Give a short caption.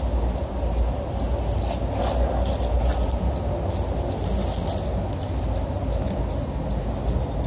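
Outdoor background.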